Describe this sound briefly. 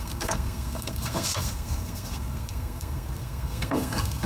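A cardboard template being slid and pressed into place behind a car's front bumper: scattered sharp taps and scrapes of cardboard against the bumper and its mounts, over a low steady rumble.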